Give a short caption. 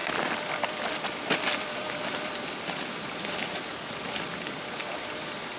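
Steady, high-pitched chorus of insects such as crickets, with a few faint crunching footsteps on gravel.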